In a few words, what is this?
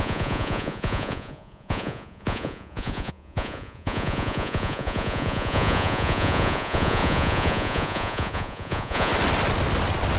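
gunfire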